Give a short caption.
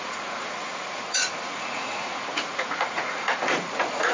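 Small screwdriver working tiny screws out of a VIC-20 keyboard: light scattered clicks and scrapes of metal on metal.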